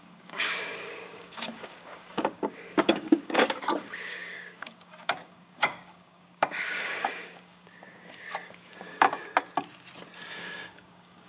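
Irregular clinks and knocks of a metal wrench and hand tools being picked up and handled, with a few short stretches of rustling between them. A faint steady hum runs underneath.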